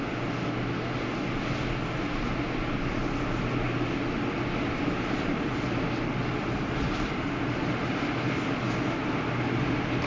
Former coal mine wind farms and hunting blind
former open-pit coal mine, wind farm, turbine, new fields, barley, hunting blind, Background Listening Post, landscaping
Germany